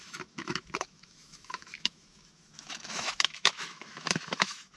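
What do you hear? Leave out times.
Plastic food packaging crinkling and crackling as it is handled and opened.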